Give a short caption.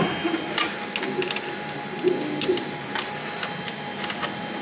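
Scattered clicks and knocks of metal and plastic parts being handled as a Creality Ender 2 Pro's upright gantry is fitted onto its base and bolts are set in place.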